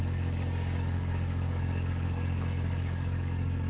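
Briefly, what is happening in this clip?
Mini excavator's diesel engine idling steadily with a low, even hum.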